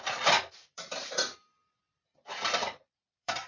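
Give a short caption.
Metal pots, pans and dishes clattering as they are handled and set down, in a string of about ten short bursts with brief pauses between, one leaving a short ring.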